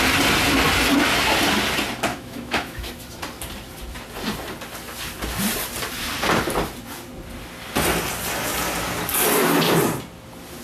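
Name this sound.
chest of drawers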